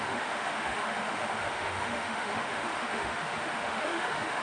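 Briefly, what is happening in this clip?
Steady background noise, an even hiss throughout, with a few faint soft low thumps now and then.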